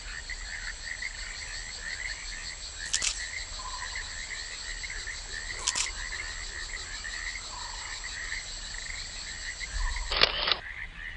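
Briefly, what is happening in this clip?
Rainforest frog chorus: many short chirps in rapid succession over a steady, high-pitched insect buzz.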